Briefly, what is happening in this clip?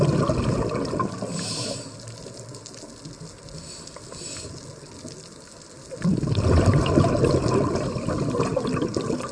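Scuba diver breathing through a regulator underwater.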